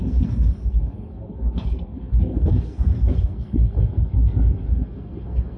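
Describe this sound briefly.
A sixth-generation wooden-bodied Hong Kong double-decker tram running along its track, heard from inside the lower deck: a loud, uneven low rumble with a few sharp knocks and rattles.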